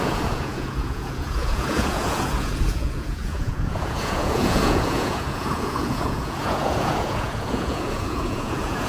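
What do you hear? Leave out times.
Small sea waves washing up onto a sandy shore.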